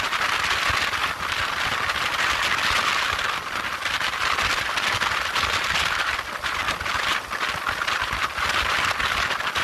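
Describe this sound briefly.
Steady rush of wind and road noise from a motorcycle cruising at motorway speed: a rough hiss with a low rumble underneath.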